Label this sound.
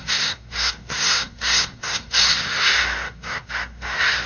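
airbrush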